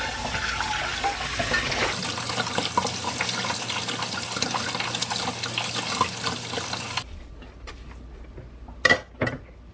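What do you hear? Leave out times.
Water pouring and running into a sink through a metal strainer as boiled brown-rice noodles are drained and rinsed in cold water.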